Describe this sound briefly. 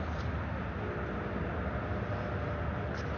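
Steady outdoor background of distant road traffic.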